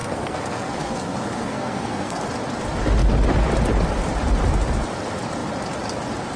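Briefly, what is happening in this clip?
Steady rain falling throughout.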